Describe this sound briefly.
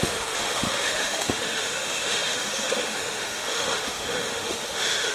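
Steady rush of running water from a small trailside stream.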